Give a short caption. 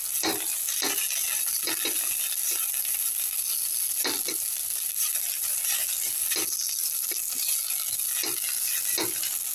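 Oil sizzling steadily in a pan as garlic, chilli and whole spices fry.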